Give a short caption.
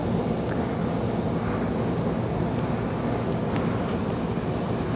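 Steady low outdoor rumble with a few faint clicks.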